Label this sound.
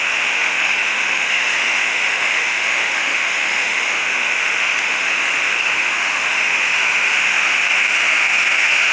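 waterfall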